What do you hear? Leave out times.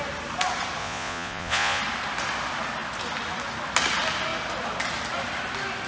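Ice hockey game heard from the stands: rink echo and crowd voices, with sharp knocks of pucks and sticks against the ice and boards, about five scattered through.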